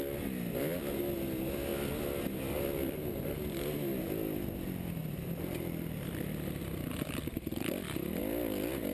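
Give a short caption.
Motocross bike engine under hard riding, revving up and dropping back again and again as the rider accelerates and lets off, heard from the rider's helmet.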